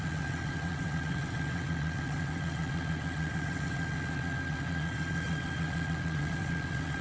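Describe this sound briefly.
6.7 Cummins turbo-diesel idling after a cold start with the exhaust brake engaged, heard at the tailpipe through a race-pipe midpipe with stock downpipe and tailpipe. A steady, deep exhaust drone carries a thin high whine that slowly climbs in pitch.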